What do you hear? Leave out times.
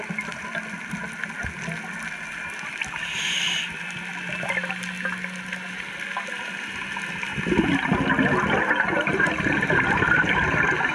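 Underwater noise recorded on a scuba dive: a steady watery hiss with faint steady tones, broken a couple of times by short gurgling bursts of exhaled regulator bubbles.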